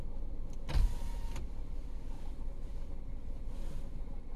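Car engine idling with the gear in neutral, a steady low rumble heard from inside the cabin. About a second in, a short clunk is followed by a half-second whirr.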